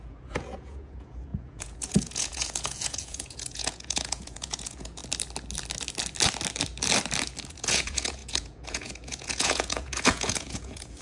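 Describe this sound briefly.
2022 Topps Chrome trading-card pack wrappers crinkling and tearing as packs are ripped open and handled. The rustling comes in three long stretches with short quiet pauses between them.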